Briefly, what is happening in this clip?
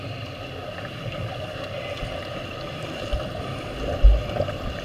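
Muffled underwater sound of a swimming pool heard by a submerged camera: a steady hum and water noise.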